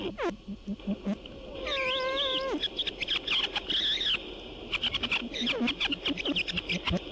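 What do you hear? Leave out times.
Experimental multitrack tape collage made with no samples or effects. Warbling pitched tones are layered with rapid clicks and ticks.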